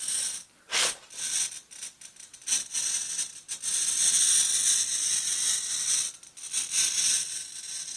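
Cheap wheel-type glass cutter scoring quarter-inch mirror glass: a gritty, high-pitched hiss that comes and goes in stretches, with a sharp click a little under a second in.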